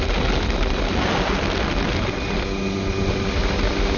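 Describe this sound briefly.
Helicopter in flight with its doors off: steady, loud rotor and turbine noise over a constant rush of wind through the open cabin.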